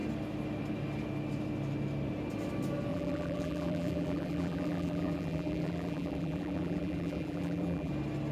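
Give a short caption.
Farm tractor driving along a road at a steady pace: engine and drivetrain give a steady drone with a whining tone on top that wavers slightly.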